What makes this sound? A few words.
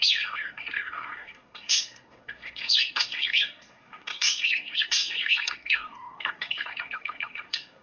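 budgerigar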